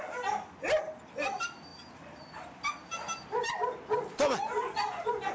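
A dog barking repeatedly and excitedly. The barks ease off into thin, high whines about a second in, then pick up again as a quick run of yips.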